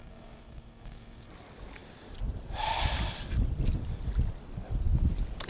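Wind buffeting the microphone over choppy lake water. About two and a half seconds in, a brief whirr as a baitcasting reel's spool spins out line on a cast.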